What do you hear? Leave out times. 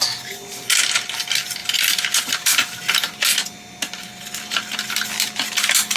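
Plastic housing parts of a Hoover Elite 700 upright vacuum cleaner being handled and fitted together by hand: irregular clicks, scrapes and rattles of hard plastic.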